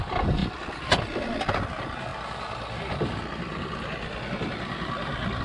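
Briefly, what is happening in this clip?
Steady rumbling noise of a small fishing boat out on open water.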